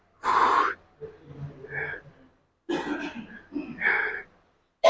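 A man breathing hard and exhaling forcefully, roughly once a second, as he strains through a heavy set of single-arm dumbbell lateral raises. The loudest breath comes about half a second in.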